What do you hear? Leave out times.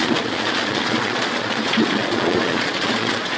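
Heavy rain falling steadily during a thunderstorm, with rumbles of thunder.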